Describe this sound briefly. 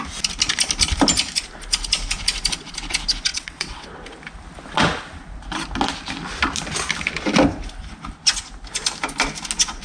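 Irregular scraping and rubbing as a glued plastic door covering is cut and pried free with a utility knife and plastic trim levers, with scattered sharp clicks.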